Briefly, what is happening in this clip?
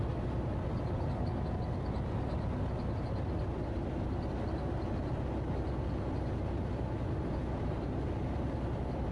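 Steady drone of a semi-truck's diesel engine and road noise inside the cab while cruising on the highway.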